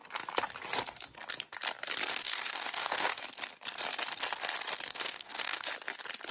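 Silver foil blind-bag wrapper of a Tokidoki figure crinkling and crackling as hands scrunch and work it open. It starts with a few sharp clicks and rustles, then from about two seconds in the crinkling runs on continuously.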